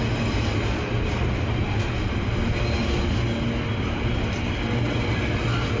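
A train running on the rails: a steady, even rumble with rail noise, no single event standing out.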